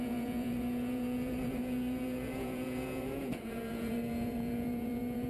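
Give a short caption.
Rally car's engine running hard at high revs, heard from inside the cabin over steady road noise.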